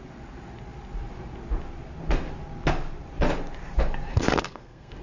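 Clicks and knocks of a hotel room door's handle and latch being worked to open the door: about half a dozen short sharp strokes at uneven spacing, starting a little over two seconds in.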